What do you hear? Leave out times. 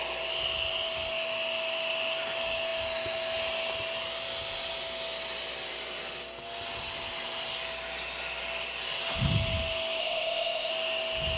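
Lightweight budget vacuum cleaner running steadily, its motor giving a high whine over rushing air.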